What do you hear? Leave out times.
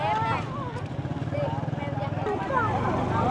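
A small motorcycle engine running steadily, with several people's voices chattering over it.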